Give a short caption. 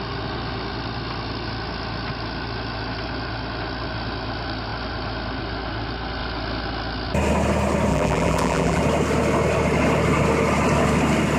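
Small tractor engine running steadily as a boat-type paddy tractor ploughs through a flooded rice field.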